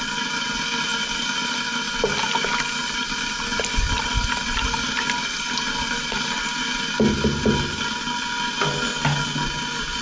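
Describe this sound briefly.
Soup simmering in a stainless steel pot, a steady watery hiss.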